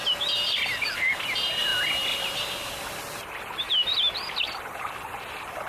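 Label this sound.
birdsong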